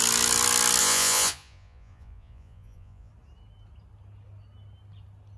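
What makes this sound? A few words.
drill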